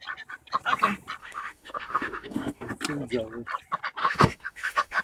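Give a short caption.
Ducks quacking in a quick, repeated series of short calls.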